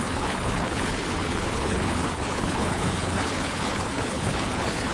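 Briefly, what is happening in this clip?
Sport motorcycle under way at road speed, its engine running steadily beneath a constant rush of wind on the microphone.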